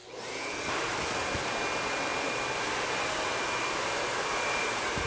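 Handheld hair dryer switched on about a quarter second in, coming up to speed within about a second and then blowing steadily, with a thin high whine over the rush of air.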